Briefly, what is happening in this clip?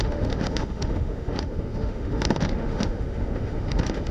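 Mountain bike rolling over a gravel track, its tyres rumbling steadily, with wind buffeting the camera microphone and frequent short rattles and clicks from the bike over the stones.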